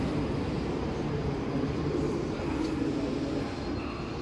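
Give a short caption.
R62 subway train on the (3) line pulling out of the station, its wheels rumbling and clattering on the rails as it moves away into the tunnel. The rumble eases slowly.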